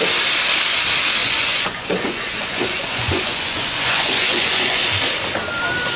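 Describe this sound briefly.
15-inch gauge steam locomotive pulling away slowly with its cylinder drain cocks open.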